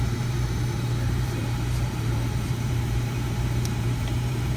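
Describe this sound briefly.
Oil burner firing steadily: a constant low hum with a rushing blower noise, its flame proven by the Carlin Pro X primary control, so the burner has lit and is running normally.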